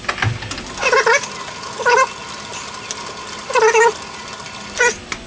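Homemade straddle knurling tool's spring-loaded wheels rolling a knurl into mild steel on a lathe under freshly increased pressure, giving three short squeals and a few clicks over a faint steady mechanical sound.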